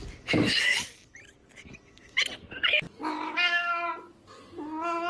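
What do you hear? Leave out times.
Domestic cat meowing.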